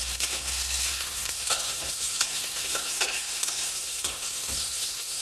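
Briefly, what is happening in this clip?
Chopped onion frying in hot oil in a stainless steel kadai, sizzling steadily, with a metal ladle scraping and clinking against the pan as it is stirred.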